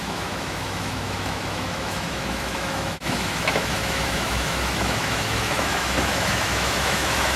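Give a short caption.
Steady hiss of water and wind noise, with a low rumble underneath, as the electric trimaran runs by throwing a wake.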